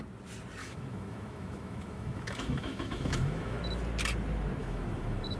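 A vehicle's engine running, a steady low hum that grows a little louder, with a few sharp clicks and two brief high beeps over it.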